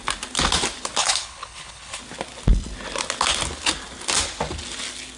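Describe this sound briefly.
Plastic shrink-wrap being torn and crinkled off a sealed Panini Obsidian basketball card box.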